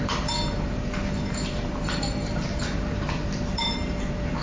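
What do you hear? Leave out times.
Small dog eating from a bowl: irregular clicks and clinks of food and teeth against the bowl.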